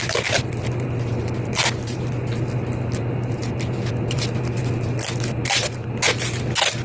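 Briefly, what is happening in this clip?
Wrapping paper and plastic being crinkled and handled.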